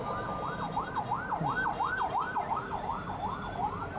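Emergency-vehicle siren in a fast yelp, its pitch sweeping rapidly up and down about three to four times a second, heard from inside a car over low road rumble.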